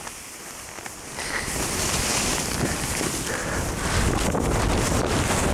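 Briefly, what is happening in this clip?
Wind buffeting the microphone as a skier sets off down a snow slope, mixed with skis sliding through snow.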